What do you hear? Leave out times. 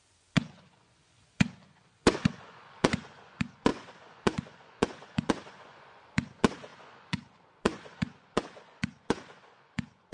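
The Chasing Booty 500-gram firework cake firing.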